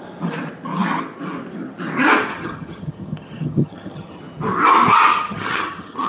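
Dog barking in a series of short barks, with a close burst of the loudest barks about five seconds in.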